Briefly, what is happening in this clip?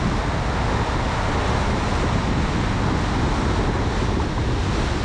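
Steady wind and road noise from a car driving along, an unbroken low rumble with a fainter hiss above it and no pitched engine tone.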